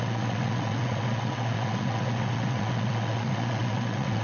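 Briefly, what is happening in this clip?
Ninja Foodi's crisping-lid fan running with a steady hum.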